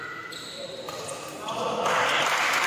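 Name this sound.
badminton rally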